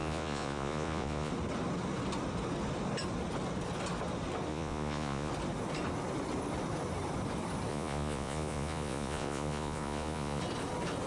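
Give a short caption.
A narrow-gauge passenger carriage running along the track behind a steam locomotive, with a steady rumble and wheel clatter.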